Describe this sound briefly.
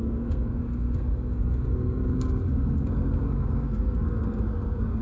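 Inside the cabin of a moving BMW 330Ci (E46) with its 3.0-litre straight-six: steady low road and engine rumble. The engine note holds steady.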